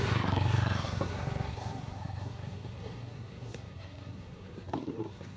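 A motorcycle passing on the road, its engine hum growing loudest about half a second in, then slowly fading away.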